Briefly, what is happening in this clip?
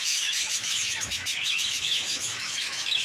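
Dense, continuous chirping and chattering of many caged birds, high-pitched and unbroken.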